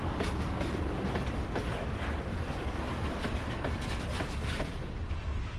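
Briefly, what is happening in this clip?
Freight train rolling past, a steady heavy rumble with the clickety-clack of wagon wheels over the rail joints.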